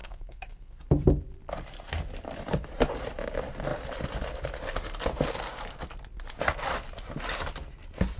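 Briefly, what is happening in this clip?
Plastic courier envelope being opened and its contents handled: irregular crinkling and rustling of plastic and paper, with tearing.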